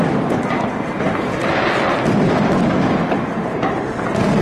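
Aerial firework shells bursting: a rapid, irregular series of bangs over continuous crackling.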